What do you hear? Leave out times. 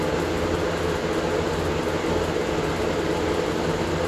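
Steady background hum and hiss with no distinct events: constant room noise.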